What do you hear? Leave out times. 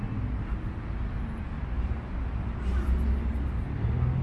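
Road traffic.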